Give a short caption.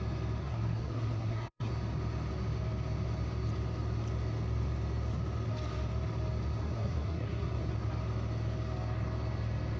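Heavy truck engine idling steadily, a recorded engine sound rather than anything from the toys.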